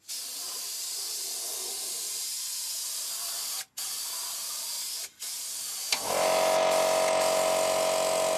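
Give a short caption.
Airbrush hissing as it sprays, the trigger let off briefly a few times.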